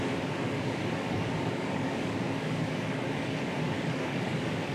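Combine harvester running steadily while harvesting corn, heard from inside the cab as an even machinery hum.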